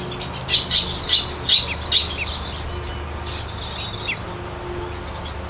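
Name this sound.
songbird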